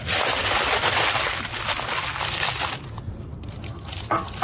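Aluminium foil crinkling and crumpling as a beetroot is wrapped in it by hand, stopping about three seconds in. A single brief knock follows near the end.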